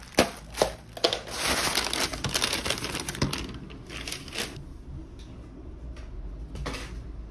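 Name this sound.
plastic bag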